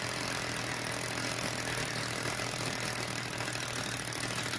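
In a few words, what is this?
hammer drill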